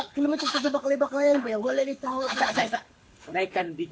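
Goat bleating: one long quavering bleat of about two seconds, then a shorter one.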